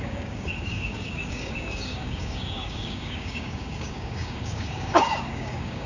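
Steady outdoor background noise with a single short, sharp animal call about five seconds in.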